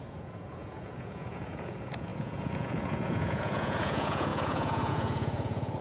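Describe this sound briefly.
A motor vehicle passing by.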